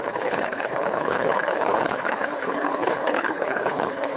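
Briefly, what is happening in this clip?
Battery-powered Plarail toy train heard up close from on board: its small motor and gearbox running steadily with a whirring rattle as the wheels roll along plastic track.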